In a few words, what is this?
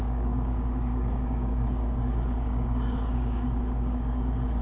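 hum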